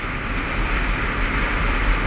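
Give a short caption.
Motorcycle on the move: wind rushing over the helmet-mounted microphone.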